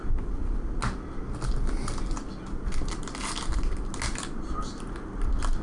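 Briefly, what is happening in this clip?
Foil trading-card pack wrapper crinkling and tearing as it is ripped open by hand.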